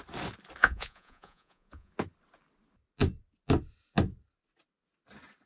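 Rough-hewn wooden planks being set down and knocked into place on a floor: a series of sharp wooden knocks, the loudest three coming about half a second apart in the middle, with some scraping at the start.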